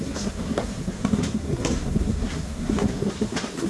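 Footsteps going down brick steps, with irregular scuffs and knocks about once or twice a second over a steady low rumble.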